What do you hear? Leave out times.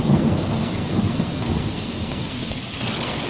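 A low rumble under a steady rain-like hiss, slowly fading out.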